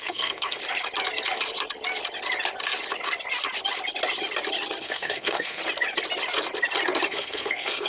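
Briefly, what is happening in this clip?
Hydraulic bottle jack being worked by hand under a vehicle's rear axle: irregular light metallic clicks and taps, over continuous high chirping.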